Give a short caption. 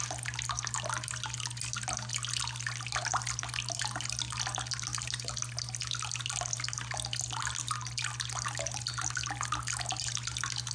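A thin stream of water from a bathroom faucet running onto a cat's chin and splashing into the sink, a steady dense patter of drips and splashes. A constant low hum runs underneath.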